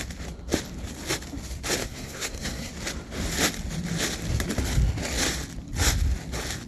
Sound effects > Human sounds and actions
FEETHmn-Samsung Galaxy Smartphone, CU Footsteps, Leaves Nicholas Judy TDC
Footsteps on leaves. Recorded at Hanover Pines Christmas Tree Farm. Some indistinct vocals in background.
leaf, footsteps, rustle, leaves, Phone-recording, foley